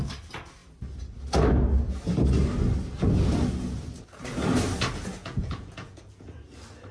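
Thumps and knocks of a person crawling across OSB floor boarding in a cramped loft, several in an uneven run, the heaviest about a second in.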